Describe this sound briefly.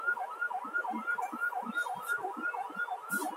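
Emergency-vehicle siren sounding a fast yelp.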